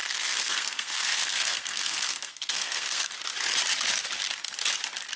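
Shoe wrapping and tissue paper crinkling as the wrapped sneakers are handled and lifted in their box, almost without pause.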